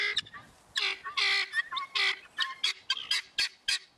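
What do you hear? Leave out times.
Several male helmeted guinea fowl calling together.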